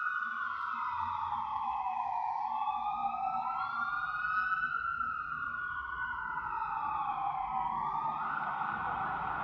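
Fire engine siren wailing in slow rises and falls of about four seconds each, changing to a fast warble near the end.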